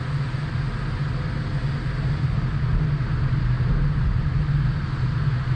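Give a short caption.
Car driving.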